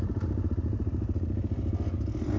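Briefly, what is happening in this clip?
Dirt bike engine running as the bike is ridden, its pitch shifting with the throttle.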